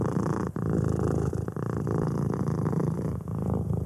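A cat purring steadily.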